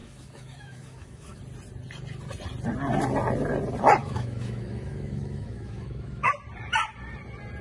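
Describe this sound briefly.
Dogs yipping and barking in short sharp calls.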